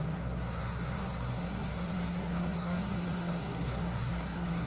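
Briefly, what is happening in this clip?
Tamco S7000 tracked combine harvester running steadily while it cuts and threshes standing corn, its diesel engine and threshing machinery giving a constant low drone. The sound grows slightly louder as the machine comes close.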